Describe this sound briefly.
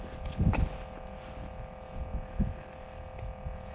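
Wind buffeting the microphone: irregular low thumps and rumble over a steady hum.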